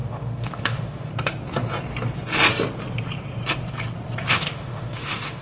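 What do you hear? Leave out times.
Close-up chewing and mouth sounds of someone eating fried rice, with short clicks and scrapes of a plastic spoon in a styrofoam takeout container.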